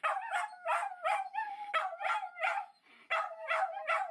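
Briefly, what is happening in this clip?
Miniature schnauzers howling together in long, wavering notes.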